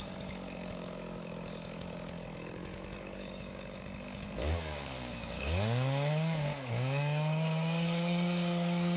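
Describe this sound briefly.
Stihl two-stroke chainsaw idling steadily.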